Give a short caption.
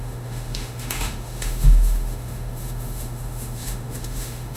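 2020 Bowman baseball cards being handled and flipped through by hand. Irregular clicks, taps and slides of card on card and on the table, with a few sharper taps, over a steady low hum.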